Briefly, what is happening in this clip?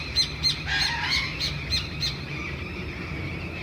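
Many birds chirping in a dawn chorus.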